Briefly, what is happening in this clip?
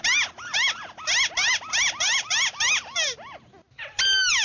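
Crakes (tikusan), of the kind pictured as white-browed crakes, calling in a busy chorus of rapid, chattering runs of short arched notes, several birds overlapping.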